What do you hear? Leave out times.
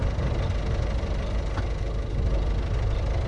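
Car driving through city streets.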